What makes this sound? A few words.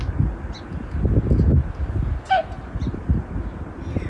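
bird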